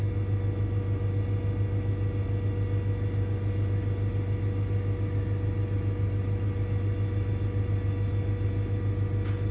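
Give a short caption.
Tracked tractor (Fendt 1167 Vario MT) running steadily under way while towing an air drill: a loud, steady drone with an engine hum.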